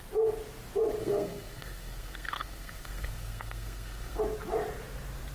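A dog barking: five short barks, one, then a pair, then another pair near the end, with a single sharp click between them.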